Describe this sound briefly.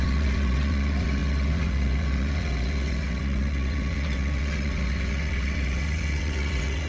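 Sany SY35U mini excavator's diesel engine idling steadily, heard from inside its cab. A Massey Ferguson GC1720 tractor's engine runs alongside as it pulls a landscape rake.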